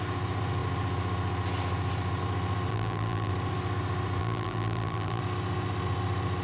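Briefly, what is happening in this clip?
Engine of a truck-mounted crane running steadily at a constant idle, with no change in speed.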